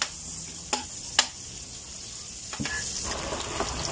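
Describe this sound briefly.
Sliced onions and garlic frying in hot oil in an aluminium wok, with a steady sizzle.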